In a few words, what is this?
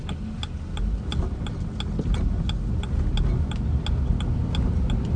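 car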